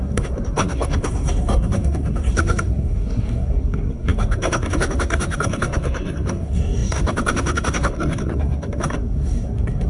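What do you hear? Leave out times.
Metal bottle-opener edge scraping the coating off a scratch-off lottery ticket: runs of quick scratching strokes broken by short pauses.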